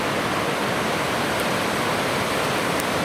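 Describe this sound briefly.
Steady rushing of fast-flowing water, an even, unbroken wash of noise with no change in level.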